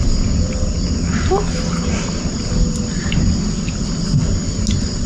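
A steady, high-pitched chorus of insects chirring.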